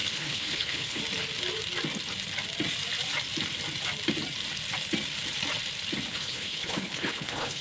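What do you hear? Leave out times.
Sliced garlic, shallots, onion, chilies and ginger sizzling in hot oil in a pan as a steady hiss, with frequent irregular scrapes and knocks of a spatula stirring them. They are being sautéed until fragrant and wilted.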